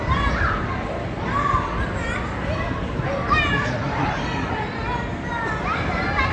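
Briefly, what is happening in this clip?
Many children shouting and laughing together while playing in an inflatable bounce house: a steady din of overlapping young voices.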